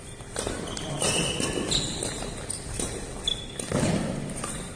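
Badminton doubles rally: sharp racket strikes on the shuttlecock and footfalls on the court floor, with several short, high shoe squeaks in between.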